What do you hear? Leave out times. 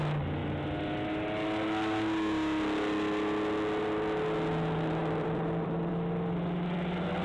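Vintage race cars driving past one after another, loud, their engines revving up and down as each goes by.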